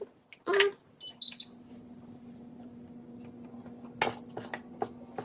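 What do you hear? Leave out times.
Hand-dredging chicken at a counter: scattered clinks and taps of a fork against bowls and a plate, with a couple of short voice-like sounds.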